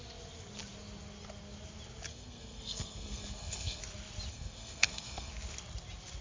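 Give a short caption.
Wind rumbling and buffeting on the microphone, with many short, high ticks scattered through it in irregular clusters.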